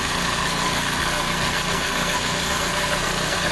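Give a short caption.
Ford EcoSport engine idling just after an oil change, run to circulate the fresh oil: heard from underneath the car, a loud steady running noise with a steady hum.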